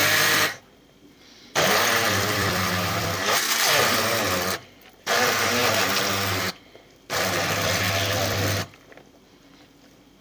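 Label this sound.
hand blender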